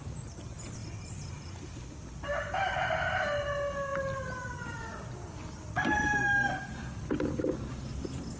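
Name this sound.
rooster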